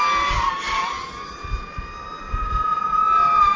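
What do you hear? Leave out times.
DJI FPV drone's motors and propellers whining.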